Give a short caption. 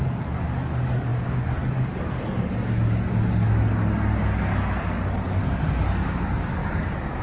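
City street traffic: cars and other motor vehicles running past in a continuous hum.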